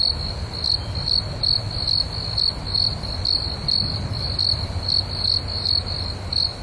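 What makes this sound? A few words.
cricket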